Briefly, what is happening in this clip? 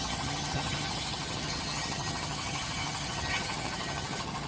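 Homemade bandsaw mill running and ripping teak planks: a steady machine drone with the loud hiss of the blade cutting through the wood, which drops away in four short lulls as one cut ends and the next plank is fed.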